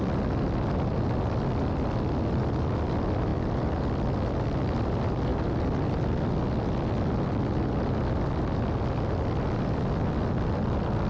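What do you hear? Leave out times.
Van's RV-7 light aircraft in flight: the steady drone of its piston engine and propeller, mixed with loud wind rush over a camera mounted outside under the wing.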